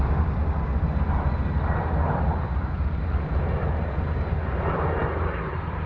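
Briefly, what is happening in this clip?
Boeing 757's twin turbofan engines during low passes with the gear down: a steady, loud jet rumble. As the airliner passes overhead, whining tones slide down and back up in pitch.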